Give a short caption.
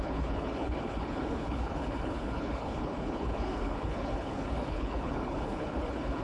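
Tap water running into a stainless-steel sink while steel bowls are rinsed by hand: a steady rushing noise.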